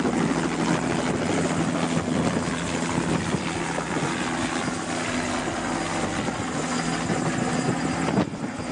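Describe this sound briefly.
Helicopter engine and rotor running.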